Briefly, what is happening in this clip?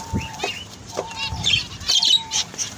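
Zebra finches chirping busily in an aviary, with bursts of wing flapping as birds take off.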